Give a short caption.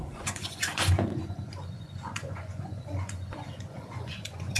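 Handling noises of a hot glue gun and a corrugated cardboard box on a wooden table: scattered light clicks and taps.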